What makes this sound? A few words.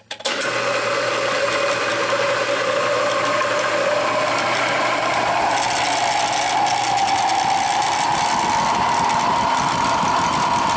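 drill press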